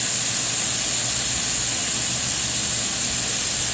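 Steady hiss of water spraying from a newly installed Orbit pop-up sprinkler head, with a low steady hum underneath.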